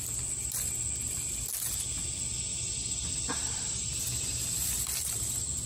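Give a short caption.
Steady high-pitched insect chorus over a low background rumble, with a few short clicks and rustles of leaves and branches as pears are picked by hand from the tree.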